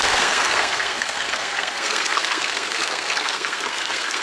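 Water trickling and splashing: a small creek running over rocks while water is poured from a bottle into a collapsible plastic water jug.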